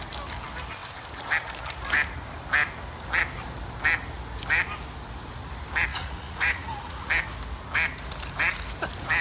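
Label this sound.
duck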